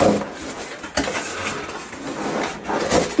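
Cardboard box packaging being handled: the inner tray slides and scrapes out of its outer sleeve, with a few sharp knocks.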